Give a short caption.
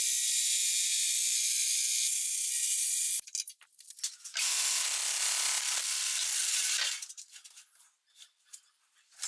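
Workshop tool sounds: a homemade band saw cutting a wooden board, a short burst of machine noise.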